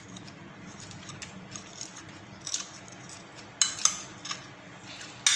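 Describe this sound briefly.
Ceramic plate and bowl clinking lightly as food is picked from them by hand: eight or so short sharp clinks with pauses between, over a low steady hum.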